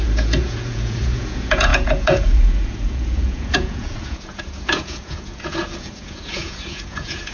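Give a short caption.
Hex key turning a button-head screw into a tapped hole in an aluminium table: light, irregular clicks and ticks of the key in the screw's socket and the screw running in.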